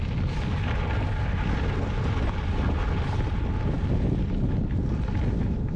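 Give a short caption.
Wind buffeting the microphone of a camera on a moving bicycle, a steady low roar, with the tyres crackling over loose gravel.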